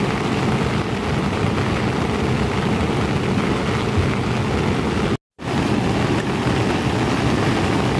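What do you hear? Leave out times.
Heavy rain falling steadily, a dense even hiss broken by two brief silent gaps.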